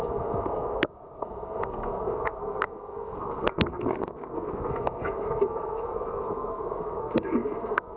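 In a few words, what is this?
water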